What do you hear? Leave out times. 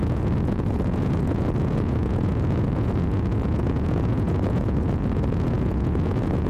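Steady engine drone and rushing air of an aircraft, heard from on board, heaviest in the low end.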